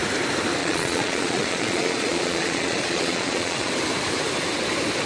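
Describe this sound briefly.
Steady rush of a small waterfall spilling into a shallow forest stream, with the water running over rocks.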